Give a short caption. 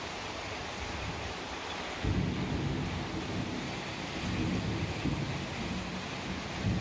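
Rain falling steadily during a thunderstorm.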